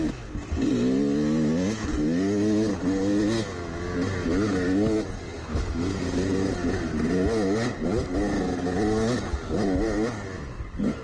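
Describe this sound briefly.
A Yamaha 250 two-stroke dirt bike engine heard from on board while riding fast. The revs rise and fall again and again as the throttle is worked on and off through the trail's turns and whoops.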